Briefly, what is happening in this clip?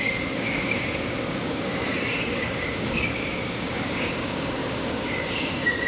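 Machine-shop noise: the steady drone of running machining equipment.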